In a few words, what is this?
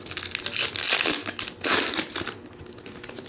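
card pack wrapper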